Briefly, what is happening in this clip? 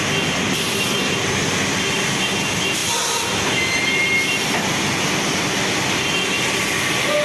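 Egg tray production line running: steady, loud machinery noise from the rotary pulp-moulding machine and drying line.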